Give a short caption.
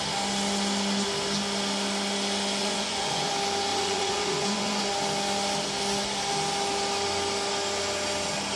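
CNC router spindle running as its bit mills grooves into a board.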